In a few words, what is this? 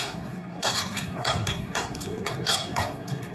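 spoon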